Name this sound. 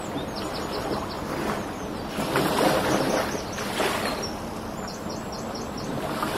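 waves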